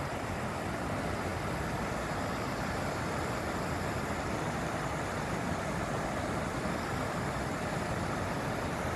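Stream water pouring over a low weir and churning into white water below: a steady rushing noise.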